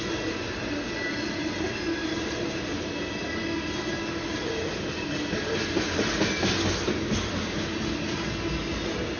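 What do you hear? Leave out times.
CSX freight train's intermodal well cars rolling past: a steady rumble and clatter of steel wheels on rail.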